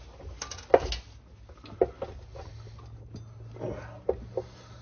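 Scattered metal clunks and clicks as the bell housing and broken Powerglide transmission parts are handled and worked loose from under the truck, the loudest about a second in, over a low steady hum.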